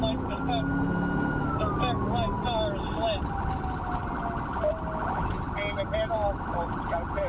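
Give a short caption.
Police car sirens sounding during a pursuit.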